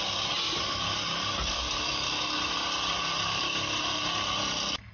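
Cordless power metal shears running steadily as they cut lengthwise along a metal roofing panel. The sound cuts off abruptly near the end.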